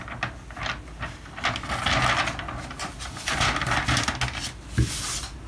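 Clear plastic cover film rustling in short bursts as hands lay it back onto a velvet diamond-painting canvas and smooth it down to press out air, with a few soft knocks on the table.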